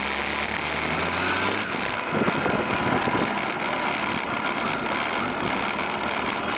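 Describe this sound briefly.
Motorcycle engines running continuously.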